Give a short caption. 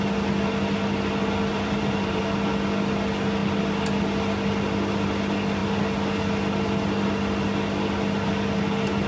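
Bosch Maxx WFO3274EX front-loading washing machine running mid-cycle, its drum turning wet laundry in water: a steady, even machine hum with a low drone, unchanging throughout.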